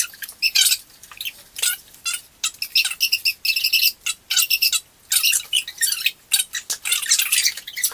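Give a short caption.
A bird chirping and chattering.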